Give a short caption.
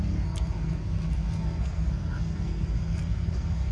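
Steady low rumble with a faint hum in it, like a motor running, and a few small sharp clicks scattered through it.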